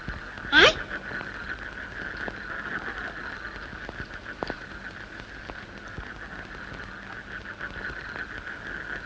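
Steady night-time chorus of frogs, a continuous high trilling drone. About half a second in, a short voice call rises and falls in pitch.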